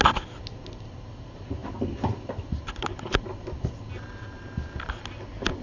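Handling noise from a webcam being moved and set down: two sharp knocks at the start, then scattered light clicks and rustles.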